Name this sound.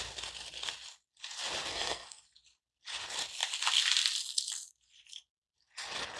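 foam block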